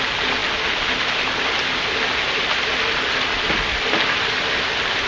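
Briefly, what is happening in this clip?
Steady rain falling: an even hiss with a few faint drip ticks.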